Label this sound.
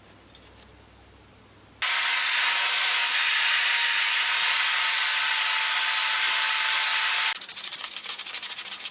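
sanding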